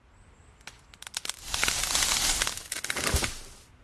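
A burst of crackling and crunching: scattered sharp clicks at first, thickening into a dense crunching noise for about two seconds, then cut off abruptly just before the end.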